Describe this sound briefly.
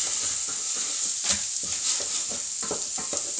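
Wooden spoon stirring thickening polenta in a stainless steel saucepan, scraping and knocking irregularly against the pan.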